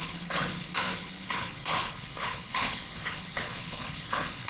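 Metal spoon stirring in an aluminium caldero, clinking against the pot several times at uneven intervals, over the light sizzle of minced garlic frying in oil.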